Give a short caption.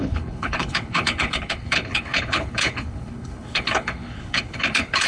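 Hand ratchet clicking in several quick runs of strokes, turning a bolt on a car's front K-member brace.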